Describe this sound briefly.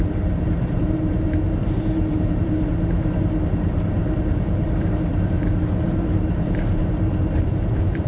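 Diesel locomotive engine running at a steady speed with a constant hum.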